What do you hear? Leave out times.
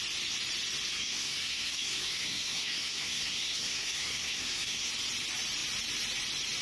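Bone-in beef steak frying in hot oil in a pan.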